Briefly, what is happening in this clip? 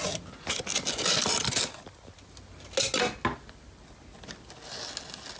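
Cardboard shipping box being opened by hand: flaps scraping and rustling, with tearing sounds.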